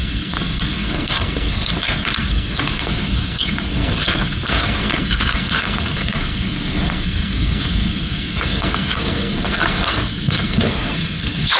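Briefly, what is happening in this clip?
Paper masking tape pulled off the roll in short rasping strips, torn and smoothed down by hand along a car's fender and headlight edge.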